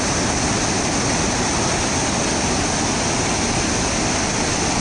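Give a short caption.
Loud, steady rushing of the Godavari river's water, running high with rain, unbroken throughout.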